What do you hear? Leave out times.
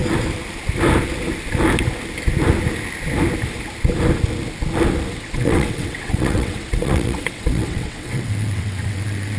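Muffled underwater sound from a GoPro in its waterproof housing as it is jigged on a hand line. Irregular low thumps and water rushing go on throughout.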